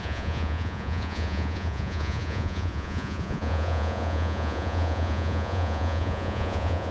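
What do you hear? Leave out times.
Tractor engine running steadily under load, with the mechanical clatter of a small square baler working.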